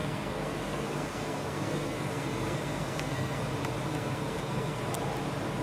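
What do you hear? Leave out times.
A steady mechanical hum over even background noise, unchanging throughout.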